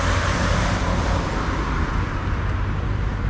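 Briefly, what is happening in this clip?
A car passing along the road.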